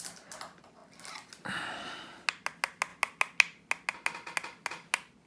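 Brief rustling as the tools are picked up, then from about halfway a quick run of sharp light taps, about five a second. A wooden handle is knocking against the plastic barrel of an ink-loaded water brush, flicking splatters of distress ink onto the card.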